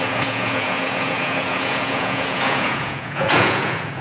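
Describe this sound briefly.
Automatic chain-link fence weaving machine running through its repeating cycle.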